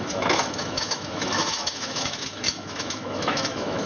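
Crockery and cutlery clinking repeatedly in a sharp, irregular run of small clicks.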